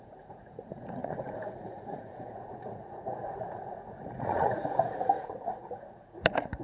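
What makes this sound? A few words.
scuba regulator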